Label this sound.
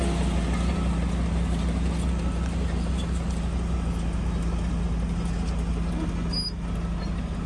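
bulldozer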